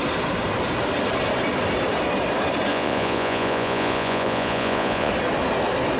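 Cars of a mixed manifest freight train rolling past at close range: steady noise of steel wheels running over the rails.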